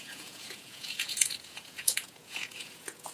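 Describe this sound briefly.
Hands handling a camera neck strap and plastic packaging wrap: faint, scattered crinkling and rustling with small clicks.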